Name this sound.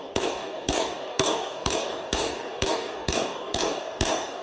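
pistol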